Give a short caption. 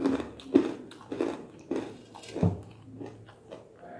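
Close-up chewing and mouth sounds of a person eating string hoppers (idiyappam) with curry by hand. The sounds come in irregular bursts of wet smacks and soft crunches.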